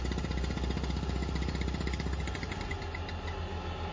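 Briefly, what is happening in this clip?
Ground-screw drilling rig on a Bobcat compact track loader, running hard into rocky ground: the loader's diesel engine drones steadily under a fast, continuous hammering chatter from the drill head. The sound shifts briefly a few times.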